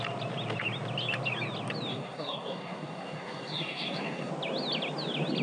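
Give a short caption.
Birds chirping in many short, quick high notes over a steady outdoor background hiss.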